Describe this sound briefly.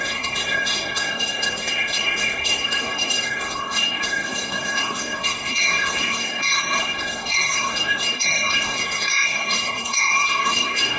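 Railroad grade-crossing warning bells ringing rapidly and steadily while a Metra commuter train of bilevel cars rolls through the crossing into the station.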